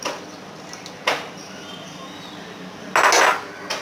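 A metal spoon knocking and scraping against an aluminium saucepan as coconut milk is stirred into a thick curry: a few short clinks, with the loudest clatter about three seconds in.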